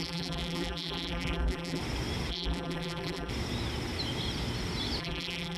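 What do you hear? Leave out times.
Natural ambience.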